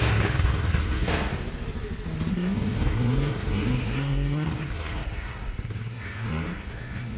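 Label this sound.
vehicle engine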